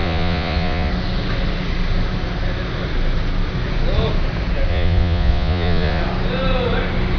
Xinshan St., Xihu Township - In the square of the temple
In the square of the temple, Traffic sound, sound of the birds
Changhua County, Taiwan, 6 April 2017, 12:45